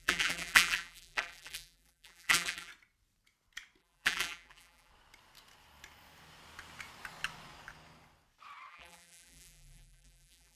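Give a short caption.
Hard household objects clattering in a run of sharp crashes.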